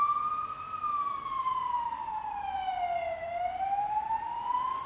Bruxelles - Belgique
Carillon de la rue du Mont des Arts
18h
Région de Bruxelles-Capitale - Brussels Hoofdstedelijk Gewest, België / Belgique / Belgien